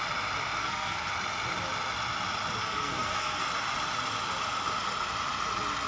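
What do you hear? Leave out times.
Steady background noise of a crowded exhibition hall: indistinct chatter over a continuous hum.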